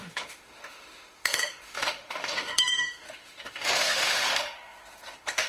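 Steel clanks and rattles from a hydraulic floor jack and its welded steel adapter being handled, several of them ringing briefly. About three and a half seconds in, a short scraping rush comes as the jack is pulled across the concrete floor.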